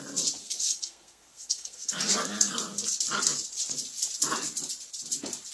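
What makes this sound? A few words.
puppy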